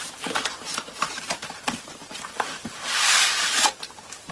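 Cardboard packaging box being opened and handled: a run of small clicks and paper rustles, then a longer scraping rustle a little past three seconds in as the insert is slid out.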